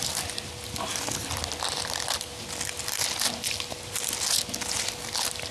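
A paper Bible's pages being turned and leafed through by hand: a run of faint, short rustles and flicks of thin paper.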